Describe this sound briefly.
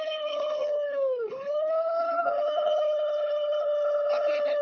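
Conch shells (shankha) blown together in long, held notes at slightly different pitches.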